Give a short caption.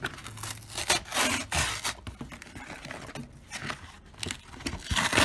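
Corrugated-cardboard mailer being torn open by hand, ripping and crinkling in uneven rasps.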